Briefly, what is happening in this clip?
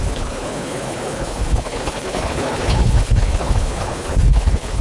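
Uneven low rumbling on the microphone, like air or handling noise, that swells and fades in gusts over a soft background hiss, with a couple of faint clicks.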